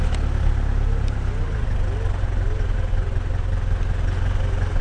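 Low, steady rumble of an SUV's engine and its tyres on a rough gravel track, heard from the vehicle at slow speed, with faint short rising-and-falling squeaks repeating about twice a second.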